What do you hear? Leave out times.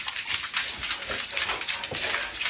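Several large dogs moving about on a laminate floor, their claws ticking irregularly, with a few faint short whines.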